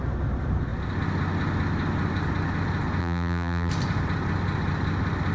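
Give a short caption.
Heavy engines rumbling steadily and loudly.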